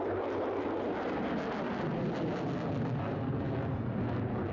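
F-35A Lightning II's Pratt & Whitney F135 turbofan at full afterburner, a loud steady roar as the jet climbs steeply.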